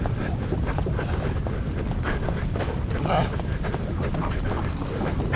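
Wind buffeting an action camera's microphone in a steady low rumble, with quick footfalls on sand as the wearer moves through a Cape fur seal colony. A seal calls briefly about two and a half seconds in, and a voice cuts in at the very end.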